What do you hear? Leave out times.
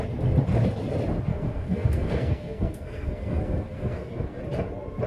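MBTA Red Line subway car running on the rails, heard from inside the car.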